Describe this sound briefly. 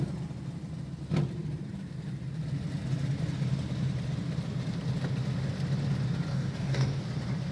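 Harley-Davidson motorcycles' V-twin engines idling and running in slow traffic, heard from inside a car, with a few short knocks scattered through.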